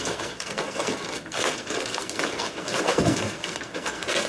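Packaging being handled as a boxed vinyl cutter is unpacked: plastic wrap and foam rustling, crinkling and scraping, with a dull thump about three seconds in.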